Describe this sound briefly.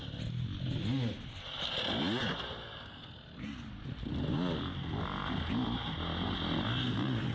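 Dirt bike engines revving up and down over and over.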